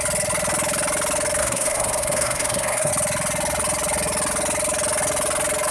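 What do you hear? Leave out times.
Outrigger fishing boat's engine running steadily at constant speed, a loud even drone with a strong held tone, over the wash of choppy water along the hull.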